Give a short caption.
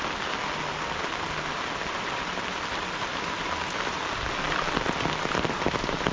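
Heavy rain falling steadily on leaves, grass and the ground.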